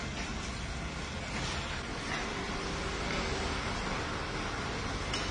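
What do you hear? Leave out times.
Motor-driven stone chekku (rotary mortar-and-pestle oil mill) running, its pestle turning and grinding groundnuts in the stone mortar. It makes a steady mechanical noise with a low hum throughout.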